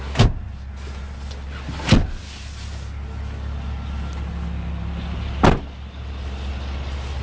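Three sharp thumps, the middle one loudest, over a steady low hum from the idling gas engine of a 2015 Chevrolet Silverado 2500 HD, heard inside the cab.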